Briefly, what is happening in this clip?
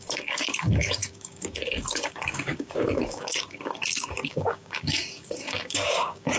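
Close-miked eating of tender braised pig's trotters: irregular biting and chewing, a run of short clicks and smacks with uneven gaps.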